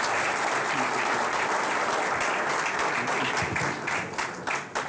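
Audience applauding, a dense spatter of many hands clapping that thins out and fades near the end.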